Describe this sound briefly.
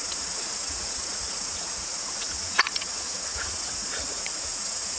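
Steady high-pitched chorus of insects droning.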